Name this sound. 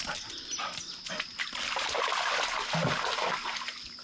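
dog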